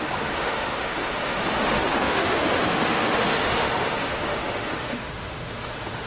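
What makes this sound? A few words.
water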